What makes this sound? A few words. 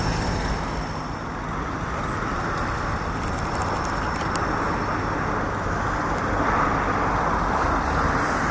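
ambient noise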